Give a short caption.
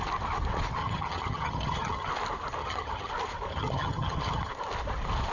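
A pack of dogs on the move close around the listener: panting, with paws and footsteps crunching steadily on a dirt-and-gravel trail.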